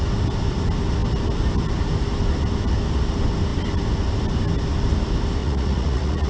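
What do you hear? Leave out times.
Steady rush of cabin air-conditioning in a Boeing 777-300ER with its engines not yet started, under a constant mid-pitched hum.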